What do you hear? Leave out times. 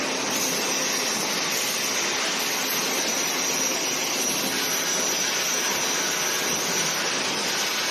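Steady rushing noise of a fabrication workshop, like fans or machinery running, at an even level throughout.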